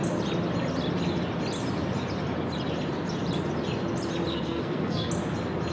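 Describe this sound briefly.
Small birds chirping in short, high notes, over and over, above a steady background hiss of outdoor noise.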